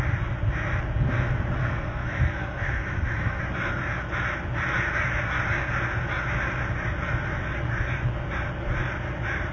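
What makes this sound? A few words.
bird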